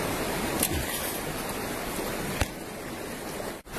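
River water running steadily over shallow stones, with two brief clicks about a second in and at about two and a half seconds. The sound cuts out for an instant near the end.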